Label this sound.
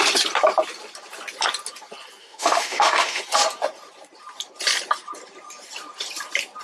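water splashing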